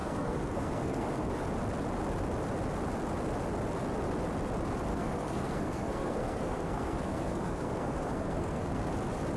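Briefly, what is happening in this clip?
Honda VTR250 V-twin motorcycle riding steadily at road speed, heard from a phone on its handlebars: a continuous wind rush and engine noise with no breaks or gear changes.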